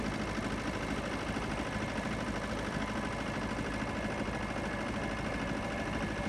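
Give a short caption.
Pasquali 996E tractor's diesel engine running steadily at constant speed as the tractor drives along a paved road.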